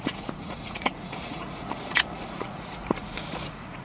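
A person chewing a bite of fried orange chicken with closed mouth, a few scattered wet clicks and smacks, the sharpest about two seconds in, over a steady low hum inside a parked car.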